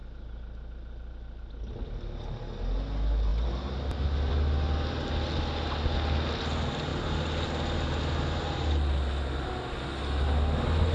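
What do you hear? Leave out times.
A 4x4 driving off-road, heard from low beside its front wheel: engine rumble and wind buffeting the microphone, with the tyre churning and splashing through muddy water.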